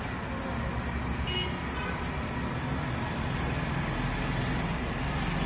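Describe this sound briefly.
Steady roadside traffic noise with vehicle engines running.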